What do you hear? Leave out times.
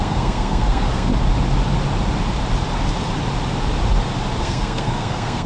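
Steady, even rushing noise with a low hum, like distant road traffic.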